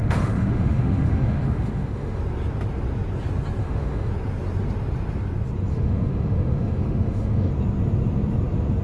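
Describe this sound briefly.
Steady low rumble inside an Airbus A350-900 cabin on descent, from the Rolls-Royce Trent XWB engines and airflow.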